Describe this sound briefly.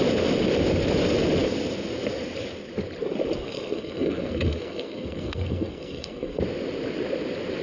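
Loud, steady rush of flood-swollen river rapids churning around a kayak.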